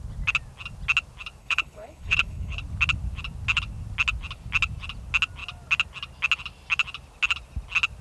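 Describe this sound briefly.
Male Pacific tree frog giving its mating advertisement call.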